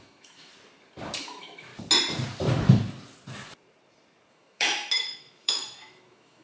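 Metal spoon clinking and scraping against a ceramic soup bowl. Sharp ringing clinks come a few at a time: the loudest about two seconds in, with a short scrape after it, and three more close together near the end.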